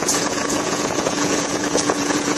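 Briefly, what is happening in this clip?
Passenger train running at speed, heard from an open carriage window: steady wheel-on-rail and wind noise with a low hum that slowly rises in pitch.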